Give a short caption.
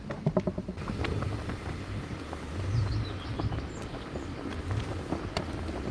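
A run of short knocks and clatters as cut lemons and cinnamon sticks are handled on a wooden board and dropped into a glass bowl.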